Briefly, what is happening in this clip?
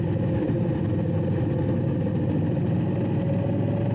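Indian Scout Bobber's V-twin engine running at road speed.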